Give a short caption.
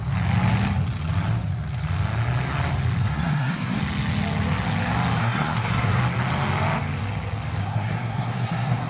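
Engines of several compact demolition derby cars running and revving together, loud and continuous, their pitch rising and falling.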